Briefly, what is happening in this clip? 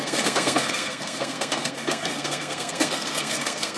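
Komatsu D475A-5 crawler dozer's diesel engine running with a steady low drone, with sharp metal clanks and creaks from the machine.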